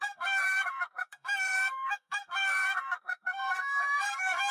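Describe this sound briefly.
Goose honking.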